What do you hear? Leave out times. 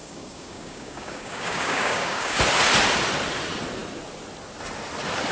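Sea waves breaking and splashing against shoreline rocks.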